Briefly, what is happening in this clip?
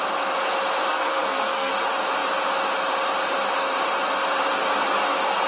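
Kenwood R-1000 communications receiver tuned to 27.340 MHz AM, giving a loud, steady hiss of static with a constant whistle tone running through it: the interference heard on the CB band.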